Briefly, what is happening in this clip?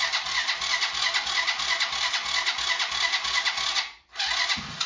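Electric starter cranking a Chinese ATV's four-stroke engine, started cold without choke.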